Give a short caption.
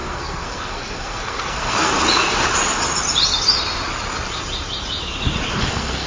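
Street ambience: passing traffic swelling and fading.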